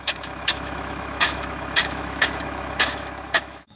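A hand tool tamping gravel around a fence post, about seven sharp strikes roughly half a second apart, over a wheel loader's engine idling close by. Both stop suddenly near the end.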